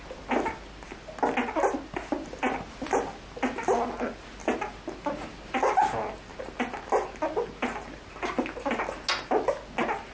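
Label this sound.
puppies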